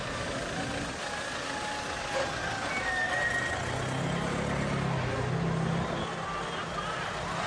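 Street noise from a convoy of trucks: engines running, with the voices of people on the street mixed in. A low engine hum stands out about halfway through.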